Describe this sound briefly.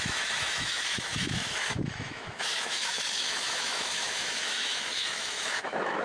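Oxy-fuel cutting torch hissing steadily as it cuts a circle out of steel plate.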